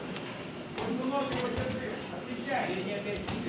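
Boxing gloves striking: several sharp smacks of punches landing, spread through the moment, with voices shouting in the background.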